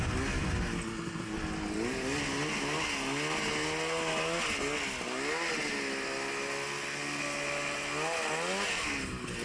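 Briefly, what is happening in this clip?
Ski-Doo snowmobile's 800 two-stroke engine revving up and easing off again and again while the sled is ridden.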